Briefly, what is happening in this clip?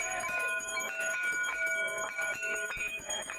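Brass hand bells rung rapidly and without pause for a Hindu aarti. Many overlapping ringing tones mix with a quick run of metal strikes.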